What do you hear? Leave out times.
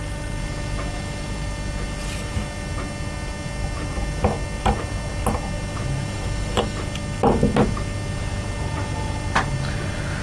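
Steady low electrical hum with scattered small clicks and taps from handling a precision screwdriver and the parts of a 2nd-generation iPod Nano on a tabletop.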